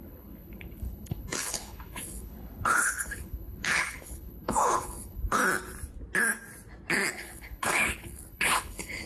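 Slime fart sounds: a rubber bulb pump forces air through purple slime packed around a squishy pig toy, making about ten short, wet squelching bursts in quick succession. The bursts start about one and a half seconds in.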